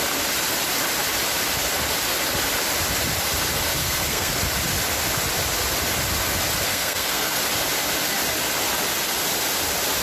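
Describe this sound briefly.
Steady rush of a waterfall cascading over rock.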